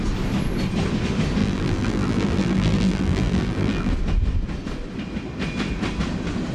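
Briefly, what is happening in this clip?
Freight cars of a manifest train, many of them tank cars, rolling past close by: a steady rumble of steel wheels on the rails with clickety-clack over the rail joints.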